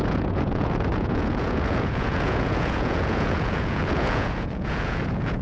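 Rushing air from a paraglider's flight blowing across the camera's microphone: a loud wind hiss over a deep rumble. The hiss drops away just before the end, leaving the rumble.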